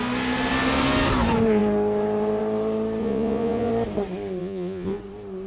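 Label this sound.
rally car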